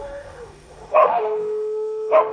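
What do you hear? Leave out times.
A dog barking repeatedly, about seven sharp barks in quick, uneven succession, over a long steady tone in the background.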